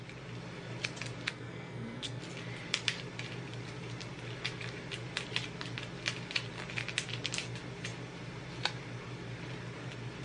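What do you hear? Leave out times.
Duct tape being pressed and wrapped by hand around an aerosol can of silly string: scattered small clicks and crackles from the tape and can, over a steady low hum.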